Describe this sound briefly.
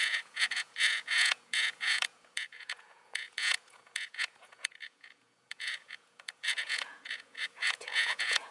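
A cat's claws scratching the corrugated cardboard of a bowl-shaped scratcher: quick runs of short rasping strokes.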